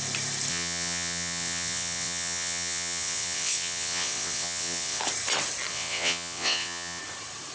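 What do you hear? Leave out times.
Open wood fire burning under a pan with a steady hiss.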